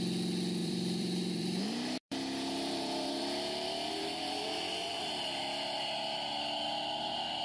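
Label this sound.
truck engine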